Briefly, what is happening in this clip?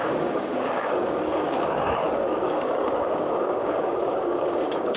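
Skateboard wheels rolling on smooth concrete, a steady rolling noise throughout.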